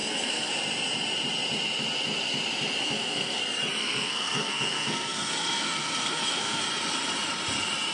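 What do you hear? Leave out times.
Handheld gas torch flame hissing steadily as it heats a copper pipe fitting for soldering.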